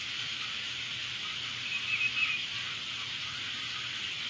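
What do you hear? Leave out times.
Steady hiss of rain.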